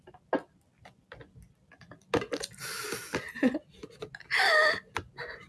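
A woman's non-speech vocal sounds close to the microphone: a long breathy exhale about halfway through and a short loud voiced sound near the end, among scattered small clicks.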